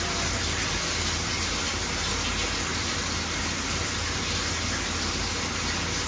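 Glow-worm Micracom combi boiler retrying ignition with its gas supply isolated, its fan running with a steady hiss and low hum. No gas reaches the burner, so it cannot light.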